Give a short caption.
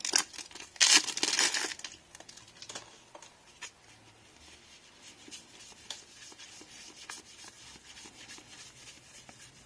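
Plastic shrink-wrap torn off a sealed deck of game cards.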